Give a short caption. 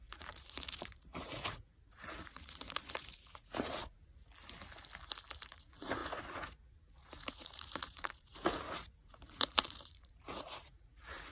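Fluffy clay slime squeezed, kneaded and stretched by hand, making irregular squishing and crackling noises.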